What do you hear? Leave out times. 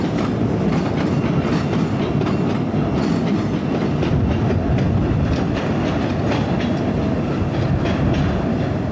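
Freight train wagons rolling past, steel wheels clacking continuously over the rail joints.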